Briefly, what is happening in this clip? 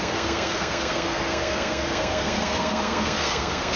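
A steady mechanical hum with a faint steady whine.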